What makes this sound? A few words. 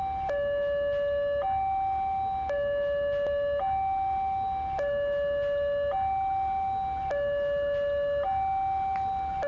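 siren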